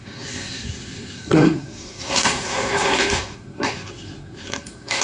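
A single heavy thump about one and a half seconds in as something is set down on a tiled kitchen worktop, then intermittent rustling and scraping as hemp seed is scooped from a bowl and a plastic bag is handled.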